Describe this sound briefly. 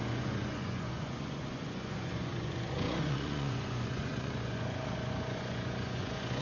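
ATV engines running through shallow swamp water, revving up and down with water churning and splashing.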